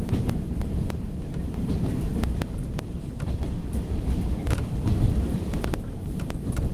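Inside a KiHa 40 diesel railcar under way: a steady low rumble from the engine and running gear, with repeated sharp clicks of the wheels on the track.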